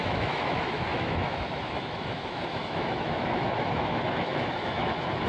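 Ocean surf breaking and washing in, with wind buffeting the microphone: a steady rushing noise with no let-up.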